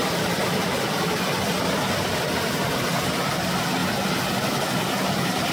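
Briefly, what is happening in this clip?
Steady, unbroken rushing noise with no rhythm or pitch, spread evenly from low to high.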